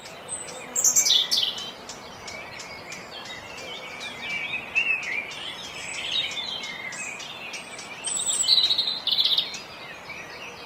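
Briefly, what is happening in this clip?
Birds chirping and calling, many short notes and quick trills coming in irregular bursts over a steady background hiss.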